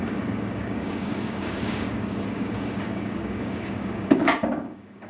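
Steady machine hum with a constant low tone, then a couple of sharp knocks and a rustle nearly four and a half seconds in, after which the hum falls away much quieter.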